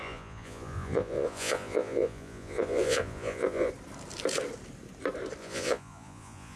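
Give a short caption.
Food being cut by hand on a wooden cutting board: irregular knife knocks, some in quick runs, with a few longer scraping strokes among the first of them.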